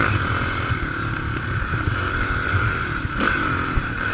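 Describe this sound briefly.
Suzuki RMX450Z enduro motorcycle's single-cylinder four-stroke engine being ridden off-road, revving up and down under changing throttle, with scraping and clattering from the bike over rough ground.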